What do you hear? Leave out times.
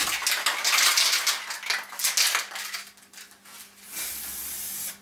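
Spray paint hissing in many short on-off bursts as the first coat goes onto the back of an aluminium sundial, over a steady low hum.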